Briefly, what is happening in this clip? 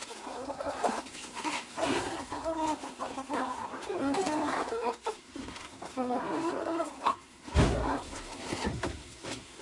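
Young chickens clucking and calling again and again, their calls bending up and down in pitch.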